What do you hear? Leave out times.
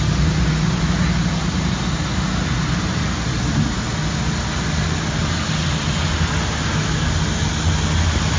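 2000 Platino 1530 2200-watt CO2 CNC laser cutter cutting sheet steel: a steady hiss from the gas jet at the cutting head's nozzle, over a low machine hum.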